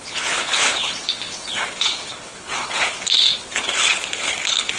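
Thin plastic parts bag crinkling as it is handled and opened to unwrap small air-compressor parts, in irregular bursts with a few sharper crackles about three seconds in.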